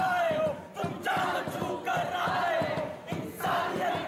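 A group of performers shouting a chant together in unison, a loud falling shouted phrase repeated about once a second.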